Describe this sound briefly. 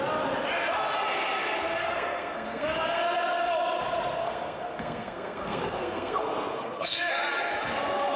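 Basketball bouncing on a wooden gym floor during play, with players' voices calling out, echoing in a large sports hall.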